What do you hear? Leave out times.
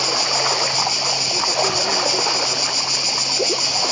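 Cicadas chorusing in a continuous high-pitched drone, over small waves lapping and washing against a rocky pebble shore.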